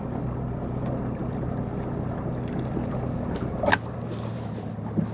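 Boat motor running with a steady low hum, over light wind and water noise. A single sharp knock about three and a half seconds in.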